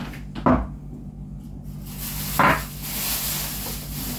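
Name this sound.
kitchen knocks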